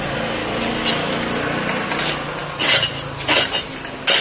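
A metal digging tool striking hard, dry soil and stones: about four sharp clinking strikes in the second half, each with a short metallic ring.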